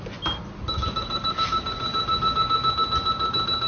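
Mitsubishi NexWay lift car's buzzer sounding a steady high beep that pulses rapidly, about eight times a second, starting about a second in.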